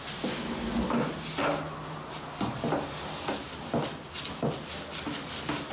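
A boiler's metal flue pipe being handled: a series of irregular knocks and scrapes, about two a second, over a steady low hum.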